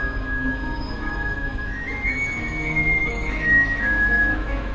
Gare dAngers Saint-Laud, Angers, France - (599) entering Gare dAngers Saint-Laud
Entering Gare d'Angers Saint-Laud.
recorded with Soundman OKM + Sony D100
sound posted by Katarzyna Trzeciak